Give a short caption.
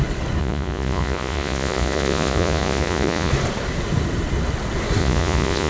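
Ocean waves washing up on a sandy beach, swelling and falling back several times, with wind rumbling on the microphone.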